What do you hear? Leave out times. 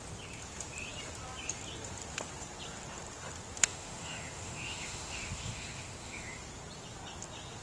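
Small birds chirping on and off in the background.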